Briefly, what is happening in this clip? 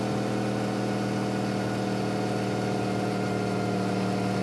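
Yamaha MT-10's crossplane inline-four engine running at steady cruising revs, creeping up slightly.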